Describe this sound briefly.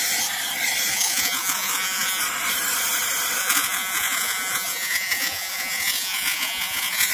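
Blue Point compressed-air vacuum running loud and steady, a rushing hiss as it sucks debris out of an engine's valley. Its tone shifts now and then as the nozzle moves.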